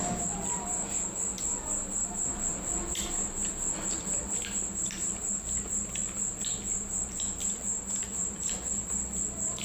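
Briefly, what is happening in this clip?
Eating with the hand: fingers mixing and picking up rice and soya-chunk gravy on a plate, with irregular short clicks of chewing and lip smacks. A steady high-pitched trill and a low hum run behind it.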